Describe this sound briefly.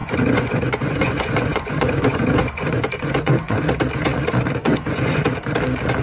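Fortec four-colour plotting typewriter drawing Chinese characters with a pen: its motors buzz and tick rapidly as the pen head and paper roller jerk back and forth stroke by stroke.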